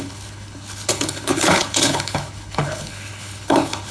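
Utensil stirring food in a bowl, clinking sharply against the bowl about seven times at an uneven pace, starting about a second in.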